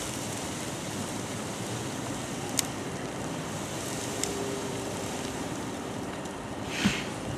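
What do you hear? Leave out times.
Steady rushing noise of a fire hose spraying water onto a burning grass fire, with a motor running underneath.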